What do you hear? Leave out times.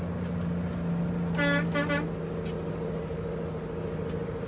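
International 9900ix truck's diesel engine heard from inside the cab.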